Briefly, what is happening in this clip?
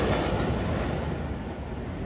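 Blue Angels F/A-18 jets flying past in formation.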